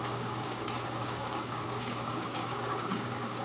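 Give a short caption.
A kitten's paws and claws scratching and tapping lightly on couch fabric as it bats at a dangling pompom toy: faint, irregular ticks and scratches over a steady low hum.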